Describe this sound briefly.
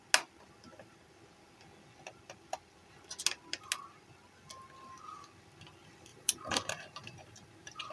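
Irregular small clicks, ticks and scrapes of a screwdriver and hands working on a home theatre amplifier circuit board, a few of them sharper.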